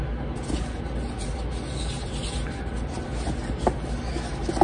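Firm foam liner rubbing and scraping against the cardboard of a tarot deck box as it is pushed back inside, with a couple of faint clicks near the end.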